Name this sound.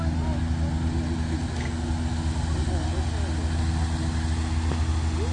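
fountain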